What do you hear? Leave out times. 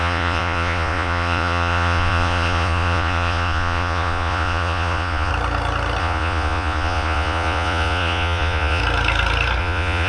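Diesel engine of a New Holland tractor running steadily while it pulls a tine cultivator through ploughed soil.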